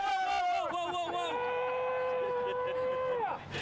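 Men yelling in celebration: a long high held shout that trails off about a second in, then a lower drawn-out yell that ends near the end, with other voices overlapping.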